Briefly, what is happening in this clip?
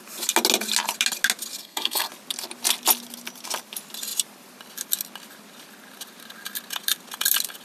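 Workbench handling noise: scattered clicks, taps and light knocks as tools and the pallet-wood birdhouse box are picked up, turned and set down.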